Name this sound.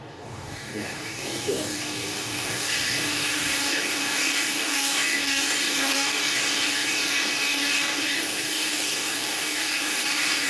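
cast saw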